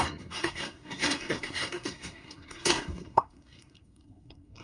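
Instant ramen being eaten and served: a run of short wet slurping and eating sounds with utensils working the noodles, and a sharp clink about three and a half seconds in. The last second and a half is quiet.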